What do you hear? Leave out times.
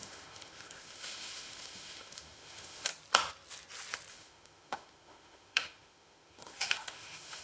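Hands handling a display turntable and small parts: scattered sharp clicks and taps with stretches of rustling.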